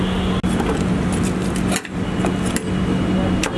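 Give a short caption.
A steady low hum over a noisy background, with scattered clicks and scrapes throughout.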